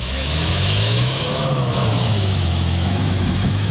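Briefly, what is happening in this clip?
Off-road 4x4's engine revving hard under load as it climbs through deep mud.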